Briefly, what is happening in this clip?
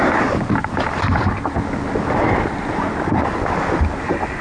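Handling noise on a fishing boat: scattered light knocks and clicks with rustling as a crappie is unhooked by hand and put into the livewell.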